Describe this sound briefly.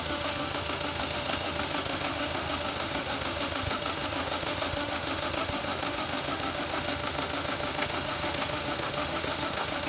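Fahr D180H tractor's diesel engine idling steadily with an even, rapid beat.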